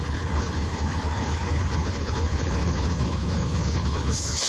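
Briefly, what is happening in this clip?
Pakistan Railways GEU-20 (GE U20C) diesel-electric locomotive pulling out under power past the microphone, its engine a deep steady drone that grows louder.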